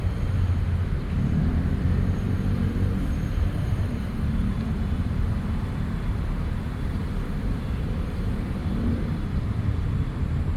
East-Gate, Hsinchu City - Traffic Noise
Traffic Noise, Sony PCM D50 + Soundman OKM II
Dong District, 東門圓環